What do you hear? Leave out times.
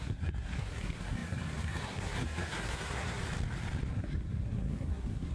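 Sea waves washing and breaking against shoreline rocks while wind buffets the microphone with a heavy low rumble.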